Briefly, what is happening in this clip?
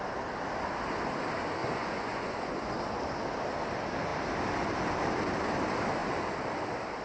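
Black Sea waves breaking and washing over a pebble beach.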